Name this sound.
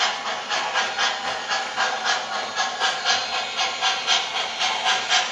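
model train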